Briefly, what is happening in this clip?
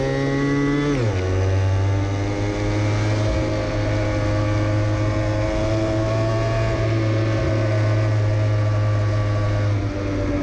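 Engine of a ridden road vehicle running under way.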